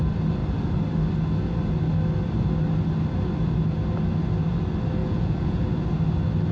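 Cabin noise inside an easyJet Airbus A320-family jet taxiing at low engine power: a steady, even hum with a low drone.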